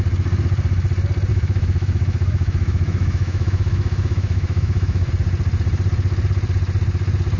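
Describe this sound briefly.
ATV (quad bike) engine idling steadily, a constant low throb.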